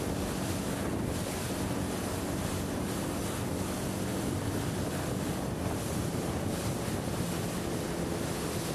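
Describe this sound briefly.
A motorboat engine running steadily over wind buffeting the microphone and water rushing past.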